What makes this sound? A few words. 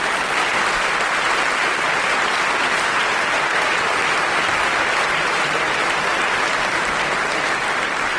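applause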